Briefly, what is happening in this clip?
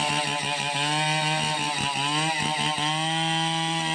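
Two-stroke chainsaw running at high revs as it saws through mahogany.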